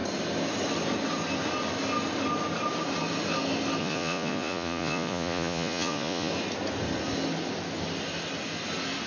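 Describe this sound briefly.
Metal lathe running steadily, spinning a threaded steel bar.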